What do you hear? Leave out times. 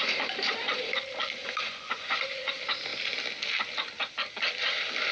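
Chickens pecking and scratching at feed in straw: a rapid, irregular patter of small clicks and taps.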